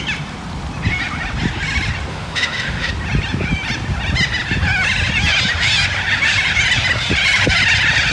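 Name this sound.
birds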